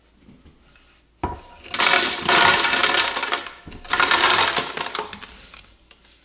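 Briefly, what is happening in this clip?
Crushed ice poured from a glass measuring cup into an empty plastic Ninja blender jar, clattering and rattling against the jar. It comes in three pours.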